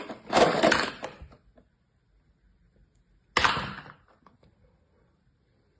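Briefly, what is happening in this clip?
Hard plastic sand moulds and toys handled over a plastic tray of kinetic sand: pressed into the sand, set down and knocked together.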